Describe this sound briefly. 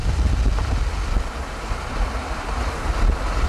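Wind buffeting the microphone.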